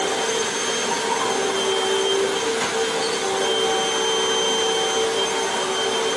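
Hoover WindTunnel Rewind upright vacuum cleaner running steadily while pushed back and forth over a rug, a continuous motor whine with a few steady tones.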